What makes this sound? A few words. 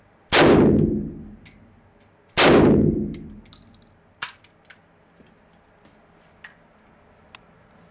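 rifle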